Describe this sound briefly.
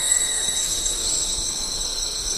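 Chorus of insects trilling, several steady high-pitched trills layered together.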